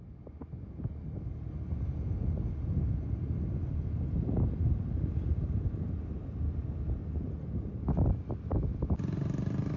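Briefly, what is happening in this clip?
Wind buffeting a phone microphone on a moving motorcycle, over the low rumble of the motorbike and its tyres on the road.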